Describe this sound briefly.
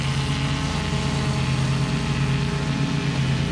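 A stand-on lawn mower's engine runs steadily under a string trimmer's engine whine.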